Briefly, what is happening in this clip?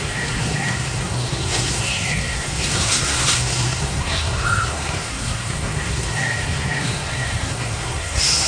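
Outdoor forest ambience.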